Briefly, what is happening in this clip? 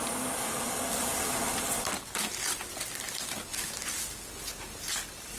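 Empty plastic snack packet crinkling and crackling in irregular bursts as a cat paws and noses it, over a steady hiss.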